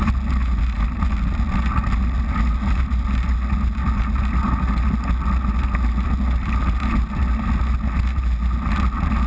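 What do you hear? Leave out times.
Mountain bike riding on a snowy, slushy dirt road: a steady low rumble of wind on the camera microphone and tyre noise, with a few faint knocks from bumps along the way.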